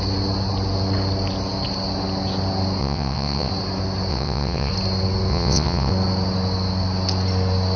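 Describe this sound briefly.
Insects trilling in one steady high tone, over a low, steady, unchanging hum.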